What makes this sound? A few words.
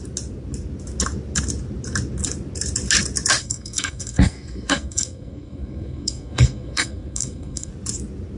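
lock pick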